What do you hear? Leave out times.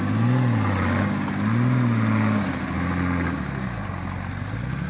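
Off-road vehicle's engine revving up and down over and over.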